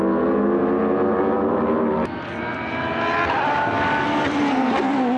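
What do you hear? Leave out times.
Wolf GB08 prototype racing cars with Aprilia V4 engines running under acceleration, their engine note rising steadily.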